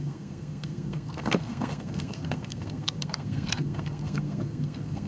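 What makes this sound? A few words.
clicks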